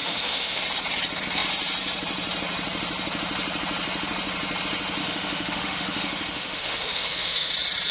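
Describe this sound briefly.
A homemade engine-driven circular sawmill rips lengthwise through a teak log. The large blade makes a steady cutting hiss over the constant hum of the running engine, and the cutting noise dips briefly a couple of times as the wood is fed through.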